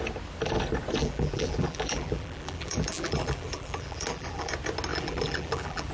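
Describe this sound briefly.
Steel bolts and nuts clicking and rattling against each other and the steel roller mount as they are handled and threaded in by hand: a run of small, irregular metallic clicks.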